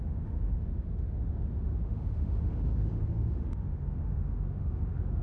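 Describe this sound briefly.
Steady low rumble of road and engine noise inside a moving Toyota's cabin at highway speed.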